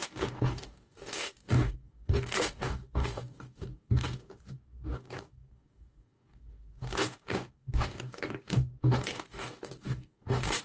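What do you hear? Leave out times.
Hands kneading, squeezing and stretching a large lump of blue slime studded with small beads, in irregular bursts of crackly, clicking sound. There are two short quiet pauses.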